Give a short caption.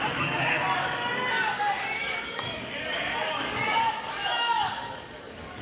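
Sounds of a basketball game in a gymnasium: a basketball dribbled on the hardwood court, with indistinct voices of players, coaches and spectators echoing through the hall.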